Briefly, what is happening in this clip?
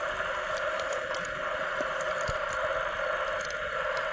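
Underwater ambience picked up by a camera in the sea: a steady hum with faint scattered ticks and crackling.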